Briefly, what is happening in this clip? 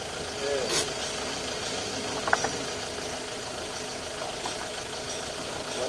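Steady outdoor hum, like an engine idling.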